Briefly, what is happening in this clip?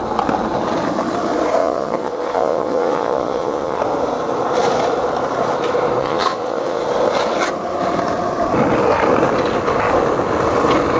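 Skateboard rolling on asphalt and pavement, the wheels giving a steady rumble.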